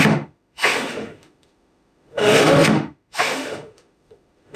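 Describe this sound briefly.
Arm-type guillotine paper trimmer cutting through paper: about ten short rasping shearing strokes in groups of two to four, with pauses between the groups.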